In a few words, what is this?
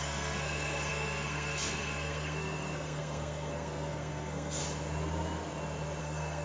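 machinery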